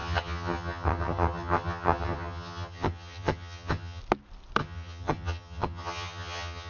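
Camp axe chopping into dead wood: a run of sharp, evenly spaced strikes, about two a second, each with a short low thud, starting about two and a half seconds in after a stretch of rustling and scraping in brush.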